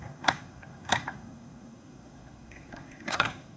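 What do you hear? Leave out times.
Small screwdriver clicking and ticking against the screws and metal heat sink on an iMac logic board as the screws are worked loose: irregular sharp clicks, some in quick clusters.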